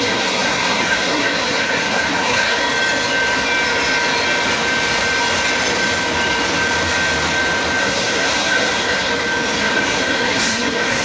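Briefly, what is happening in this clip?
Freight train of autorack cars passing close at speed: a loud, steady rush of wheels on rail, with steady high tones running through it.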